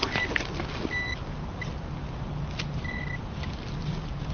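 A metal detector sounding several short, steady, high-pitched beeps on and off, signalling metal in the dug hole. At the start, a hand digging tool scrapes and clicks in leafy soil, which is the loudest part.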